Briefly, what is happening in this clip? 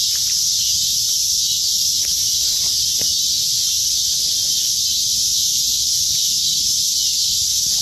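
Steady, high-pitched chorus of insects, with soft footsteps and rustling through the undergrowth beneath it.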